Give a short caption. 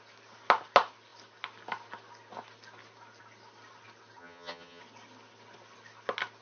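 A gloved hand kneading and squeezing a wet rice-flour and palm-sugar batter in a plastic bowl: soft squelches and scattered sharp clicks.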